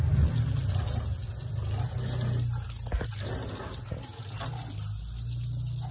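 Water from a garden hose splashing onto a wet motorcycle, over a low steady hum. It cuts off suddenly near the end.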